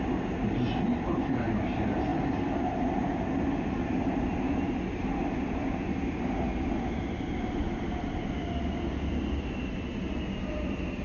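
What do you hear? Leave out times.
Warsaw Metro train running, heard from inside the carriage: a steady rumble and rolling noise.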